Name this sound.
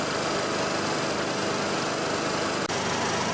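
air compressor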